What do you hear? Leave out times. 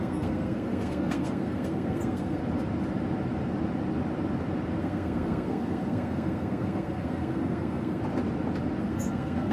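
Steady drone of an airliner cabin in flight: engine and airflow noise, deepest and strongest low down, with a few faint ticks now and then.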